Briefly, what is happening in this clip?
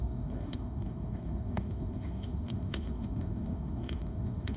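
Wood fire crackling.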